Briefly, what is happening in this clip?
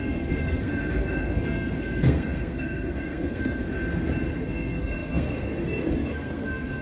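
Norfolk Southern freight cars, double-stack container cars and autoracks, rolling past close by: a steady rumble of wheels on rail with irregular clicks and clunks as wheels cross rail joints. A grade-crossing bell rings steadily at a high pitch over it.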